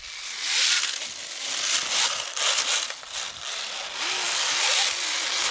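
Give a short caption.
RC snowmobile driving across snow.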